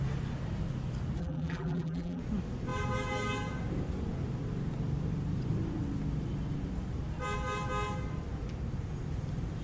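A horn-like toot sounds twice, about five seconds apart, each blast lasting under a second, over a steady low background hum.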